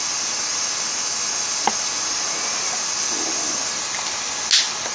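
Bernzomatic butane micro torch with a heating tip, hissing steadily as it toasts a cane reed's blades; the hiss drops off a little after three and a half seconds in. Then a single sharp click, followed by a few light handling clicks near the end.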